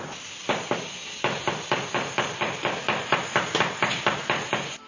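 A hammer tapping floor tiles down into wet mortar while they are being laid: rapid, even taps, about five a second, starting about a second in.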